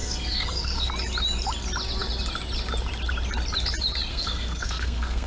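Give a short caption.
Several songbirds singing and calling, with overlapping chirps and warbled phrases throughout, over a low trickle of water and a steady low rumble.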